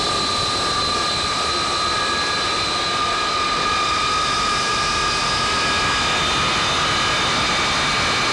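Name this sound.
jet engine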